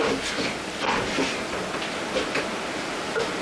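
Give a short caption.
Shoes knocking on the rungs of a wooden ladder as someone steps up and down it: a string of irregular sharp knocks and clicks.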